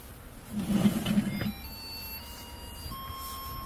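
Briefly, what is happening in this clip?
Metal drawer of a sweet potato roasting oven sliding open on its runners.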